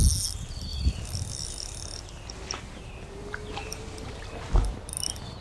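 Soft handling noise from a spinning rod and reel and a landing net as a hooked fish is brought to the net, with a dull thump just before the end. High chirping sounds in the background.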